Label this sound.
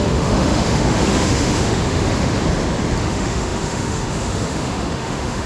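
ocean waves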